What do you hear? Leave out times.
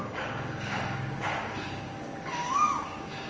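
Asian koel calling.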